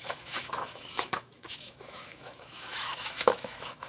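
Handling noise: paper and card rustling with scattered light clicks as record sleeves are moved about, and one sharper knock about three and a half seconds in.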